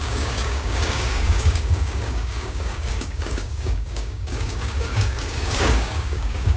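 Paper bag of pine cat litter rustling while loose litter is shaken out of it onto a litter box, a gritty hiss with small clicks and a louder rush about five and a half seconds in.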